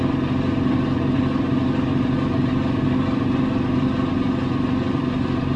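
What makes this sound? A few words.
starter motor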